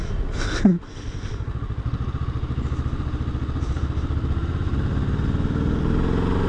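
Motorcycle engine heard from the rider's position while riding. It dips briefly just after half a second in, then the revs climb steadily through the second half as the bike accelerates.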